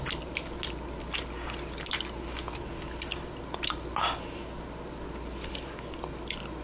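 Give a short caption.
A person chewing close to the microphone, eating egusi soup: wet lip smacks and frequent sharp mouth clicks, with a steady low hum underneath.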